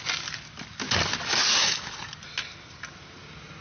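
Backpack being put into a car's cargo area: a few light clicks, then a low thump about a second in and a short loud rustling scrape as the bag settles on the trunk mat.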